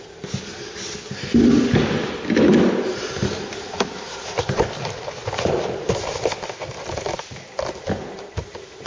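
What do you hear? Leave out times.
T-bar applicator pad sliding and swishing through wet floor finish on a hardwood floor, with scattered sharp clicks and knocks from handling the pole.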